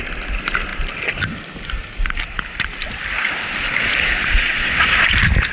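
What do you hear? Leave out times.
Whitewater sloshing and splashing against a foam surfboard right at the camera.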